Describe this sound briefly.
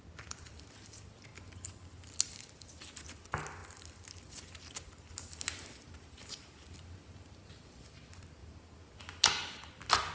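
Clear slime being squeezed and kneaded by hand as red colouring is worked in: soft wet squishing broken by a few sharp crackling pops as air pockets in the slime burst.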